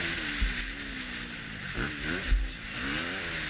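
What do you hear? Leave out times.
KTM 250 SX-F four-stroke single-cylinder motocross engine revving hard, its pitch climbing and dropping several times as the throttle is opened and shut along the track. Heavy wind noise on the microphone and a few low thumps run alongside.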